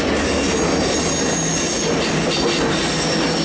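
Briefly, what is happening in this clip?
Rocky Mountaineer passenger coaches rolling past on curving track.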